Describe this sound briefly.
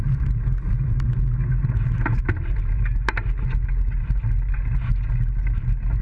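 Steady low rumble of a handlebar-mounted camera riding along a park path: tyre noise and wind on the microphone.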